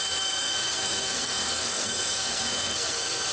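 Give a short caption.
DeWalt cordless drill running at a steady speed, its wood bit boring a hole through a wooden beam, with a steady high whine.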